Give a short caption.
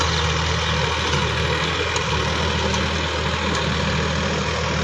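Sonalika DI-50 RX tractor's diesel engine running steadily while it drives a rear-mounted rotary tiller through dry soil.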